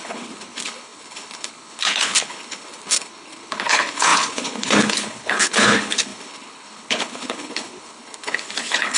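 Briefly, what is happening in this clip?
Large plastic building bricks and gear pieces clicking and knocking as they are handled and snapped together, in scattered single clicks and short clusters.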